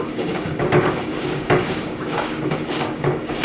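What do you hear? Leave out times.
Household cleaning handling noises: scattered knocks and clacks with short rubbing and scraping as a microwave is wiped down with a cloth.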